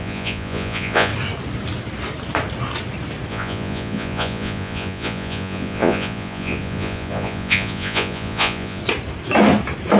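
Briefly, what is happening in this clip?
Close-up chewing and wet mouth sounds of a man eating goat meat, noodles and vegetables by hand, with scattered soft clicks and smacks.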